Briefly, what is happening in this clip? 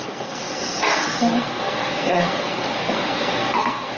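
Pull-tab lid of a metal tomato paste can being worked open by hand.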